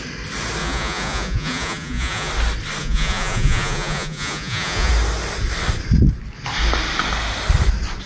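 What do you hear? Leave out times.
Aerosol spray paint can hissing in stop-start bursts of varying length as paint is laid onto a concrete wall.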